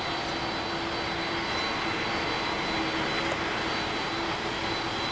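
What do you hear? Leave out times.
Boeing 767-200ER's twin jet engines running at taxi power as the airliner rolls along the taxiway: a steady jet rumble with a constant whine.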